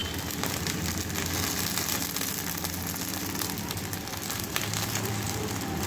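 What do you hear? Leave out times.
Oil sizzling and crackling steadily under foil-wrapped bhetki fish parcels cooking in a pan on a low gas flame.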